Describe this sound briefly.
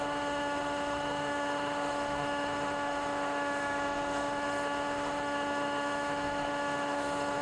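Brushless electric motor turning an 8x6 propeller, heard from the aircraft's own onboard camera: a steady propeller drone at constant throttle over a rush of air.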